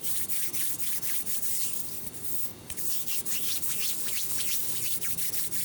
Sound effects > Human sounds and actions
HUMANSkin hand rubbing cracking fingers dry sound NMRV FSC2
Caressing hands dry sound and cracking fingers
Cracking, Hand